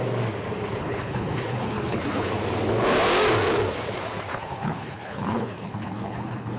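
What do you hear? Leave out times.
Big-tyred mud bogger truck's engine running hard, revving up in several loud bursts, with its wheels spinning in mud.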